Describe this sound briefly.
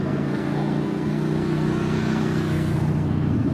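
A procession of motorcycles, largely V-twin cruisers, riding slowly past one after another with their engines running steadily at low revs.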